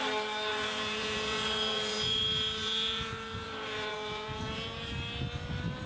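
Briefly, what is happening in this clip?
SAB Goblin 700 nitro RC helicopter's glow engine and rotor running at high revs.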